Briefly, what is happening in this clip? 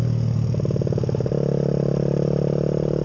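Motorcycle engine running while riding, heard from the rider's helmet with wind noise on the microphone.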